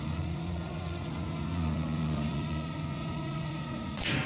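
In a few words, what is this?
air rifle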